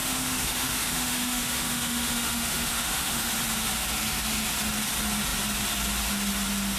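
Cabin noise of an MD-80 rolling on the runway after touchdown: a steady rumble of wheels and airflow with the hum of its tail-mounted Pratt & Whitney JT8D engines slowly falling in pitch as they spool down.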